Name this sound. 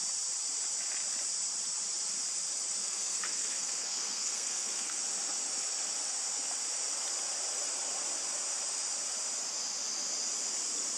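insects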